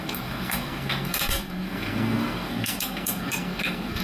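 Small metallic clicks and scrapes of pliers working the ring lock (retaining clip) off an air-conditioner fan motor shaft at the fan blade hub. The clicks come irregularly, the sharpest about one and a half seconds in.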